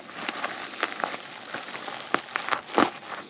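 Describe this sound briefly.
Plastic bubble wrap crinkling and rustling as it is handled and unwrapped by hand.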